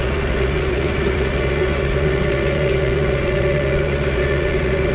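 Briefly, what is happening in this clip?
John Deere 2032R compact tractor's three-cylinder diesel engine running steadily at a constant speed.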